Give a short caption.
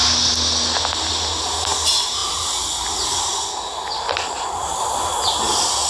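Tropical forest ambience: a steady hiss of insects, with a handful of sharp clicks scattered through it.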